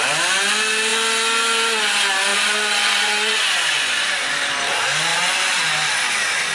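Chainsaw running at high revs: its pitch rises, holds for about three seconds, falls back, then revs up again briefly.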